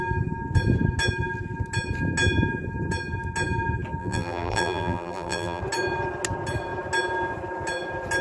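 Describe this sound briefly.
Level-crossing warning bell ringing with rapid, evenly spaced strikes as the red warning lights flash.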